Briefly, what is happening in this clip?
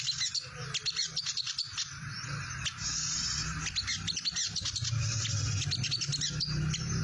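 Olive-backed sunbird (sogon) giving its fast chattering 'ngriwik' call: runs of quick, high chirps, one after another without pause. It is a lure call meant to make other sunbirds answer, over a faint low hum.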